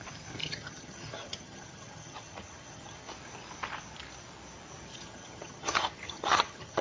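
Close-miked chewing and crunching of crisp vegetables, with scattered small clicking crunches and a run of louder crunches near the end.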